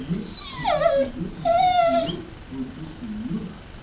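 Dog whining twice, two high-pitched whines that slide down in pitch, the second settling and holding briefly. The dog is reacting to another dog shown on a screen.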